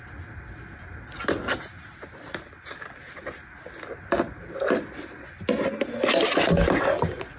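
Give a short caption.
Hard plastic parts of a tumbler spinner being handled and fitted together.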